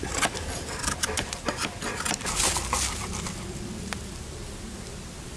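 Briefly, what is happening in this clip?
Knife blade scraping and shaving wood from the limbs of a green hazel self-bow to tiller it.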